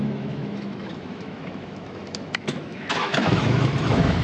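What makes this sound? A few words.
motorcycle engine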